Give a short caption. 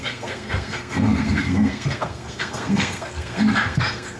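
West Highland white terrier and Scottish terrier puppy playing.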